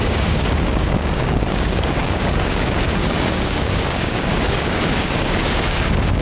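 Wind buffeting the microphone of a camera travelling at riding speed behind a motor scooter: a steady, heavy rush with a deep rumble underneath.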